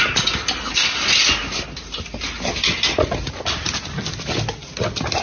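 A metal carabiner and chain on a wire kennel gate clink and rattle as the gate is unlatched and opened. A dog's paws then patter and scuffle on dirt as it runs out.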